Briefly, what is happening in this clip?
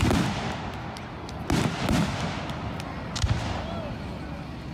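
Aerial firework shells bursting: about six sharp booms spaced irregularly, two of them in quick pairs, each trailing off in a short rumbling echo.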